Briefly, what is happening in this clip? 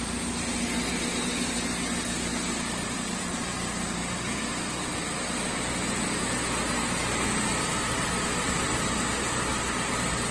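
Portable band sawmill running steadily under load: its engine drives the band blade as it cuts lengthwise along a log.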